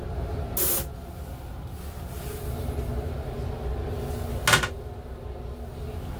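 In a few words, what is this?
train toilet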